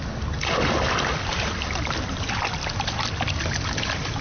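Pond water splashing and trickling as a young macaque moves about in it, starting suddenly about half a second in, with many small splashes and one sharper splash a little after two and a half seconds.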